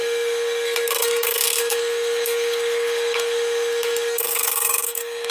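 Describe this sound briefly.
Irregular metallic clinks, knocks and short scrapes of hand tools and steel parts as the brake-band linkage in a dozer's steering-clutch compartment is fitted back together, over a steady background hum.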